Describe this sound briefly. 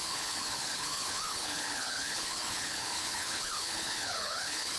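FPV quadcopter's motors and propellers whining loudly, the pitch rising and falling with the throttle as it weaves.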